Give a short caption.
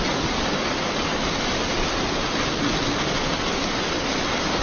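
Steady rain with rolling thunder.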